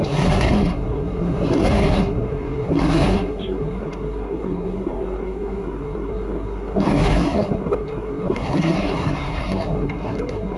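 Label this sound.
sewing machine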